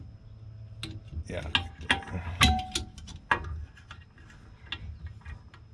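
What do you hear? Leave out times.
Irregular metallic clicks, taps and knocks of an aftermarket rear sway bar and its metal bushing clamps being worked into position by hand under the car, over a low steady hum.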